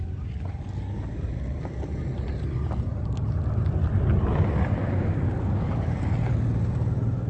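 A motor running with a steady low drone, and a rushing hiss that swells about four seconds in and eases off near the end.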